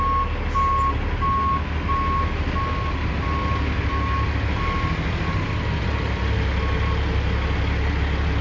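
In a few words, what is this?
backup alarm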